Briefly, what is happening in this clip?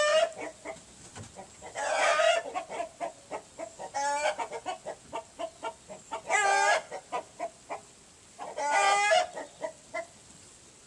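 Chickens calling over and over.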